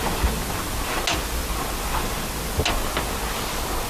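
A few sharp clicks over a faint low hum: one loud click about a second in, then two softer ones close together near the three-second mark.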